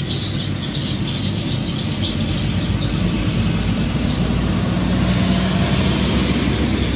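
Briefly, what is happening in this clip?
Swallows chirping and twittering continuously, many calls overlapping, over a steady low rumble of street traffic.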